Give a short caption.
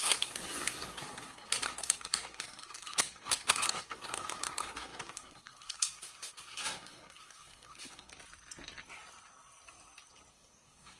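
A wooden spoon stirring frozen mixed vegetables into a thick, creamy chicken mixture in a square nonstick pan, giving wet squelching and the occasional knock of the spoon against the pan.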